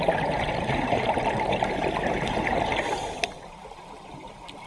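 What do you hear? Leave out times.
Scuba diver's breathing through a regulator, heard underwater through the camera housing.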